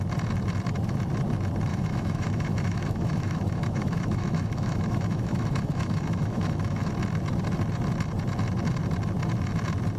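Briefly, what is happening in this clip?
Steady cabin noise of a Boeing 777-300ER climbing at climb thrust: a constant low rumble from its GE90-115B engines mixed with the rush of airflow over the fuselage, heard from a window seat.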